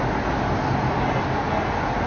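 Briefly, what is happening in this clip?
Road noise inside a moving car's cabin.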